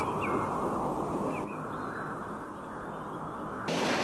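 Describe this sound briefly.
A sequence of separate sounds: a shallow stream running over stones.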